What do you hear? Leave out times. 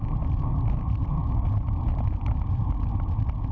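Wind buffeting the microphone of a bicycle-mounted camera at race speed, a steady loud rumble mixed with the hum of road-bike tyres on asphalt, with a few brief sharp clicks.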